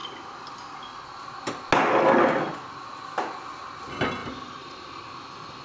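A glass oil bottle set down hard on the kitchen counter: one sharp clunk with a short ring about one and a half seconds in, followed by two lighter knocks of kitchenware.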